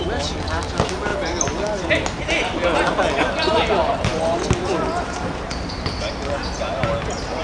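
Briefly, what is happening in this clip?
Players' voices calling across an outdoor futsal court, with a few sharp thuds of the ball being kicked and bouncing on the hard court surface.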